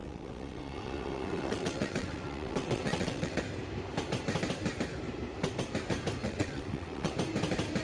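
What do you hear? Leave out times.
Three coupled SNCF Z 21500 (Alstom AGC) electric multiple units passing close by, the wheels clicking over rail joints and the level crossing in a dense run.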